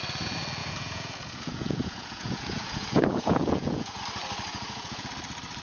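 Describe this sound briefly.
Small motorcycle engine running as the bike rides along, a steady low rapid pulsing.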